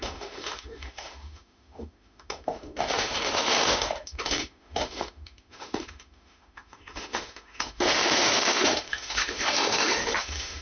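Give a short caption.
Paper takeaway bags rustling and crinkling as they are handled and folded, in several irregular bursts with short pauses between, over a faint steady low hum.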